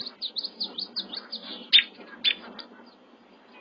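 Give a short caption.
Sandhill crane chicks peeping.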